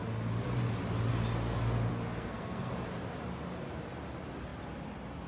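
A motor vehicle engine runs nearby with a steady low hum, loudest over the first two seconds and then fading into background traffic noise.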